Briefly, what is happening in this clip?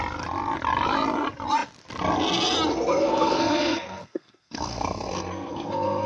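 Pigs squealing loudly and calling, begging for food at feeding time.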